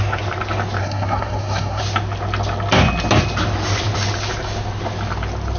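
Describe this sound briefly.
Cabbage rolls being pressed into a pot of sauce by hand: wet squelching and sloshing of the sauce.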